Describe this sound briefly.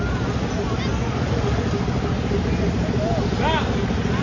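Small motorcycle engines running steadily at low speed, crawling alongside a street crowd, with many people's voices calling and talking over them.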